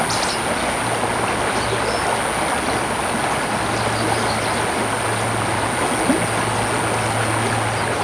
桃米溪, 桃米里Nantou County - Stream
Stream
Zoom H2n MS+XY